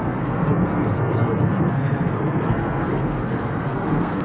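Steady low rumble of distant engines, with faint short chirps above it.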